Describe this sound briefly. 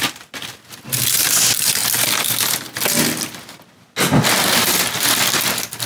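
Dried white sage leaves and stems rustling as handfuls are pulled from a plastic bag and dropped into a perforated stainless-steel still basket, with the bag crinkling.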